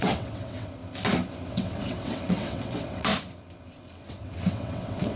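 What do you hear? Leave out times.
Cardboard shipping box being opened by hand: its flaps are pulled and folded back, with several sharp cardboard scuffs and thumps.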